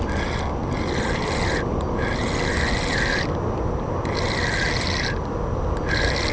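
Fishing reel being cranked in short spurts, a raspy whir that starts and stops six times, each spurt lasting about half a second to a second.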